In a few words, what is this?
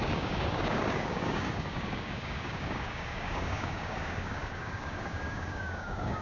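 siren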